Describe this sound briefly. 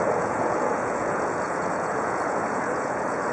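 Steady, even hum of distant engines, with no clear rhythm or rise and fall.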